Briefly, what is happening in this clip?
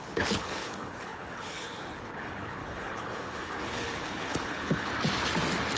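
Honeybees buzzing at an opened hive, with handling noises from the wooden hive parts.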